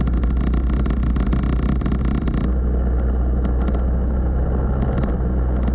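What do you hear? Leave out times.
Racing go-kart engine running hard at close range, its note rising and falling as the kart slows for corners and accelerates out of them.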